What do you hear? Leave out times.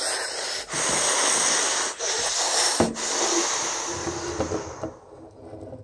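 A child's breathy whooshing noise made close to the microphone, imitating a jet plane.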